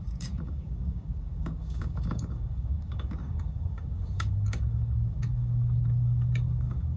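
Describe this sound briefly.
Small, irregular clicks and taps of a black plastic base and interior being handled and pressed into a die-cast toy van body, over a low background hum.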